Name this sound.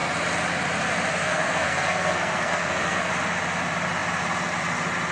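crop sprayer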